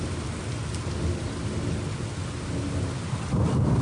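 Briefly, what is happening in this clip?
Thunder in a thunderstorm over steady rain.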